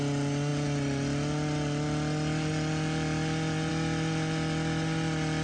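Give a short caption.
Echo (Kioritz) 23cc two-stroke brush cutter engine running at a steady speed.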